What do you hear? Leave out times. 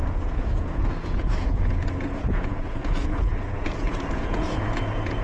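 Steady wind rumble on the microphone and running noise while riding along a paved road, with a few short clicks.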